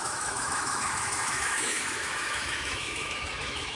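2001 Buick Century's 3.1-litre 3100-series V6 idling steadily.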